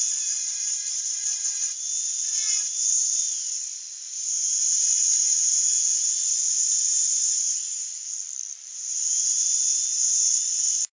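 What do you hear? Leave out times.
Hand-held electric sander whining as it sands a plywood canoe hull, its pitch dipping and recovering as it bears on the wood.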